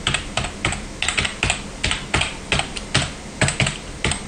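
Typing on a computer keyboard: a run of irregular key clicks, about four a second, as a string of letters and digits is keyed in.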